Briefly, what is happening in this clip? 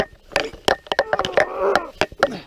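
Mountain bike rattling and clattering over a rough, root- and leaf-strewn trail, with many quick irregular knocks and jolts from the frame and handlebar mount.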